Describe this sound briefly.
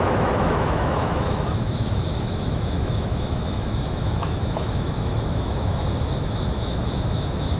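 Crickets chirping in a steady, pulsing chorus.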